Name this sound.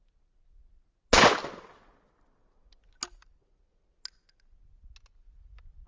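shotgun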